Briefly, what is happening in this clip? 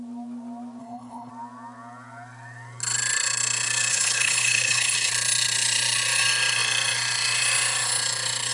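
Bench grinder spinning up with a rising whine over a steady electrical hum.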